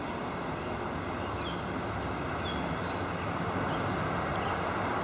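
Outdoor ambience: a steady low background rumble with a few short, high bird chirps scattered through it.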